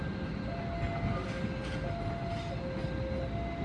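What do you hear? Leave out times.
Kaligung passenger train's carriages running past with a steady rumble and scattered clicks of wheels over rail joints.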